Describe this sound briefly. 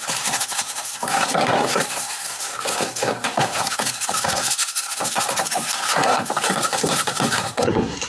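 A bristle paintbrush scrubbing a telephone's housing and parts in soapy water: rapid scratchy rubbing strokes, louder in a few spells.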